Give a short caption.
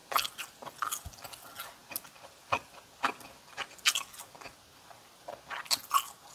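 Close-miked chewing and biting of kimchi and boiled pork (bossam), with crisp crunches coming in irregular clusters.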